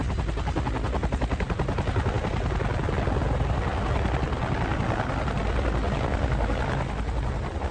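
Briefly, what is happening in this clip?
Camera drone's propellers whirring steadily, with a deep rumble and a fast, even flutter.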